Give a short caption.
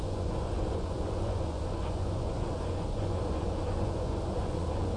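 Woodworking machine running steadily as a long boring bar drills into a wooden gunstock blank, a low, even rumble.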